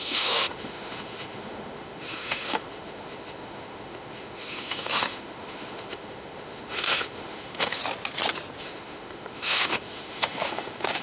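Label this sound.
paper cutting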